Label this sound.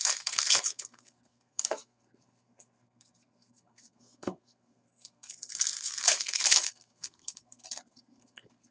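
card pack wrapper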